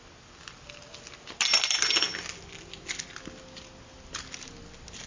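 Grit and debris being swept along a hard floor, with one loud scratchy sweep about one and a half seconds in, then lighter scrapes and small clicks of particles.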